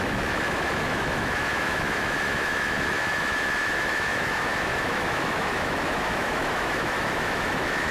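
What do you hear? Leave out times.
Supercharged 572 cubic-inch Sainty quad-cam V8 in a ski boat running steadily underway, heard loud from on board, with a steady high tone running through it.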